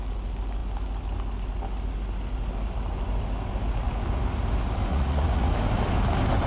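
Toyota Hilux pickup with its 2.4-litre diesel driving, a steady engine and road noise that grows steadily louder through the second half.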